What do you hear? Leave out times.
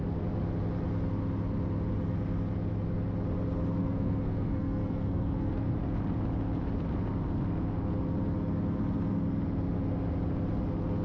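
An engine running steadily at constant speed.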